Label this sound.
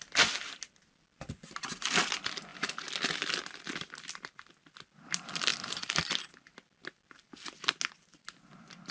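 packaging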